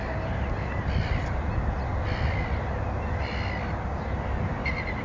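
A flock of gulls calling, short harsh calls coming about once a second, over a steady low rumble.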